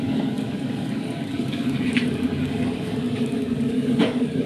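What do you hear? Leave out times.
A steady low hum.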